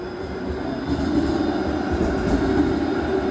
Sound effects > Vehicles
tram sunny 10
A recording of a tram passing by on Insinöörinkatu 41 in the Hervanta area of Tampere. It was collected on November 12th in the afternoon using iPhone 11. The weather was sunny and the ground was dry. The sound includes the whine of the electric motors and the rolling of wheels on the tracks.
tram, motor, sunny